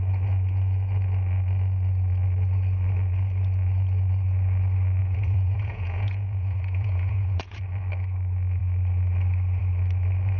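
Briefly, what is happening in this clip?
Small boat's motor running steadily under load as the hull pushes up a narrow reed-lined ditch.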